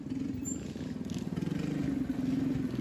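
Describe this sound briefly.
Several gasoline mini bike engines revving and running hard as the bikes launch and race down a dirt drag strip.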